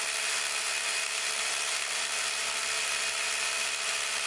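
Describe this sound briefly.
Two rotary hammers, a Makita HR2810 and a Metabo UHE 2850 Multi, hammer-drilling into a concrete block at the same time.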